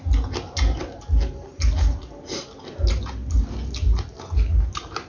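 A person chewing food close to the microphone: wet clicks and smacks with a dull thud at each chew, about two chews a second.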